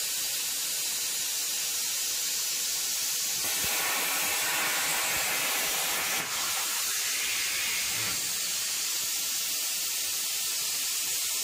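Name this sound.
plasma cutter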